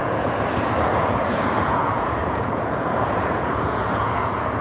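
A passing vehicle: a steady rushing noise that swells in the first second and holds.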